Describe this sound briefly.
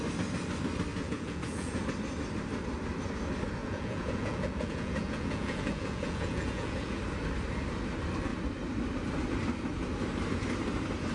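Union Pacific double-stack container train's well cars rolling past: a steady noise of steel wheels on the rails.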